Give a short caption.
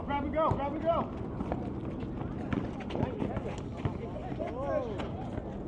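Players shouting to each other during a pickup basketball game on an outdoor concrete court.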